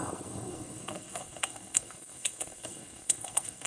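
Typing on a computer keyboard: about a dozen faint, irregularly spaced keystrokes.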